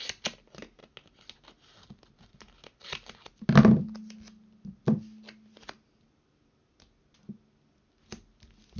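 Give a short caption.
Hands working with card-stock pieces and foam adhesive on a craft table: scattered small clicks and rustles.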